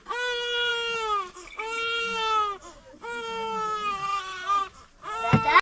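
An infant crying: three drawn-out wails of about a second each with short breaths between, then a brief rising cry that cuts off suddenly near the end.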